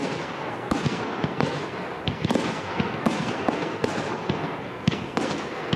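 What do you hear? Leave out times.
Fireworks display.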